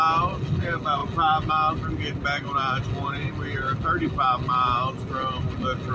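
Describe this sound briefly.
Semi-truck cab at highway speed: a steady low rumble of engine and road noise.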